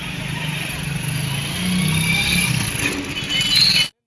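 Street traffic: the running engines of passing vehicles over a general outdoor din, growing louder and cutting off abruptly at the end.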